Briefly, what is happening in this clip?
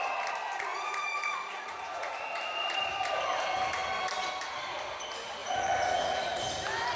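Basketball being dribbled and sneakers squeaking in short sharp squeals on a hardwood gym floor, with indistinct voices echoing around a large hall.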